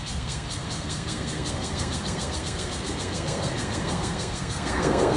Beneath trees, Traffic Sound, Cicadas sound, Fighter flying through
Zoom H2n MS+XY